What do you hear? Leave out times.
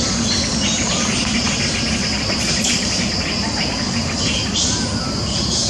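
Outdoor ambience: a steady, high-pitched drone of insects.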